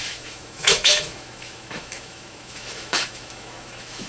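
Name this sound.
handling noise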